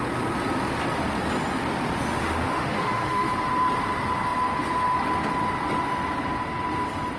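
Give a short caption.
Three coupled Class 158 diesel multiple units pulling out and passing at low speed.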